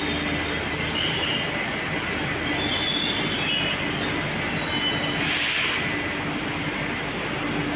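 Delhi Metro train running on the underground station track, a steady rumble with high thin wheel squeals coming and going. A short hiss stands out about five and a half seconds in.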